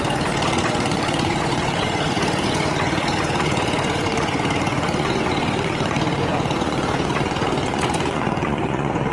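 Marine engine running steadily: a deep, even hum with hiss above it, the hiss dropping away near the end.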